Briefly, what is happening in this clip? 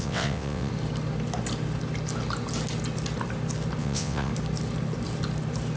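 An Australian Shepherd/Great Pyrenees mix dog licking and lapping at an ice cream bar, making faint wet clicking and smacking sounds at an irregular pace over a steady low hum.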